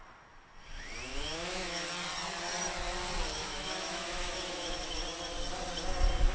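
DJI Phantom 3 Standard quadcopter's motors and propellers spinning up for takeoff: a whine that rises in pitch about a second in, then settles into a steady buzzing hover. A low rumble of wind on the microphone comes in near the end.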